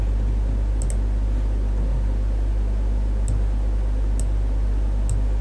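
Computer mouse button clicks: a quick double click about a second in, then three single clicks roughly a second apart. A steady low electrical hum runs underneath.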